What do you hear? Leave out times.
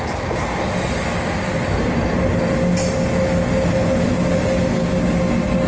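Renfe locomotive hauling a Talgo train, approaching and passing along the platform. Its steady hum grows louder as it nears.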